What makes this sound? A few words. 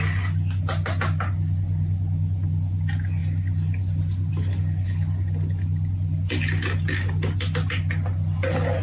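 pouring liquid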